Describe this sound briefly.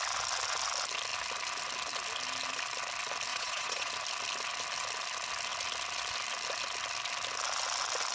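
A miniature model diesel water pump running with a steady high whine and rattle, with water splashing out of its outlet.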